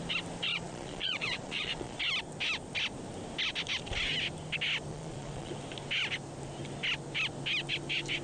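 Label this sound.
bird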